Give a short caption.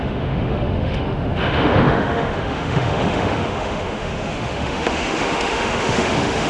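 Ocean surf washing in and breaking around the angler's legs in the shallows, swelling and easing, with wind buffeting the microphone.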